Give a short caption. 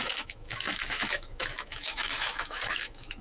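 Trading-card box and its pack wrapping being torn open and the cards handled: a run of irregular tearing, crinkling and rustling, with a few sharper rips.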